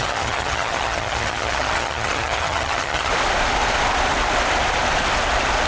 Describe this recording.
At the small mill stream nearby a road bridge. The sound of the constant flowing water while some cars cross the bridge. Enscherange, kleiner Bach bei der Brücke, An dem kleinen Mühlenbach neben der Straßenbrücke. Das Geräusch von ständig fließendem Wasser während einige Autos die Brücke überqueren. Enscherange, petit ruisseau à la hauteur d'un pont, Sur le petit ruisseau du moulin à la hauteur d’un pont routier. Le bruit de l’eau qui s’écoule de manière continue pendant que quelques voitures franchissent le pont.